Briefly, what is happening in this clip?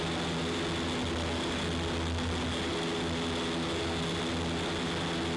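Vertical wind tunnel running at flight speed: a loud, steady rush of air through the flight chamber with the even hum of its fans, several steady tones held under the wind noise.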